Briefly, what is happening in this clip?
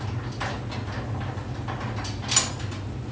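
Bolts, washers, nuts and hand tools clinking and knocking against a metal roof basket frame as its sections are bolted together.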